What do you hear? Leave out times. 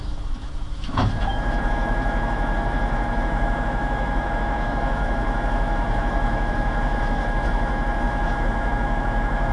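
Tram heard from inside the driver's cab.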